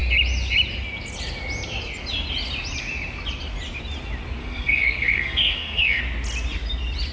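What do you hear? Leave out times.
Several wild birds chirping and singing in quick, overlapping phrases over a steady low rumble of outdoor background noise.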